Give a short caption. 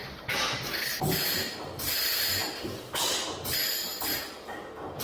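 A 15hp Fairbanks Morse Type N stationary engine turning over on its big spinning flywheels. Its crank and valve gear clatter.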